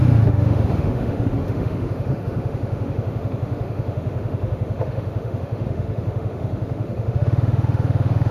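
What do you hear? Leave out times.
Motorcycle engine running at a steady cruise over constant riding noise.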